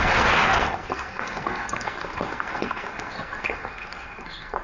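Audience applauding: a burst of clapping, loudest in the first second, then thinning out and dying away near the end.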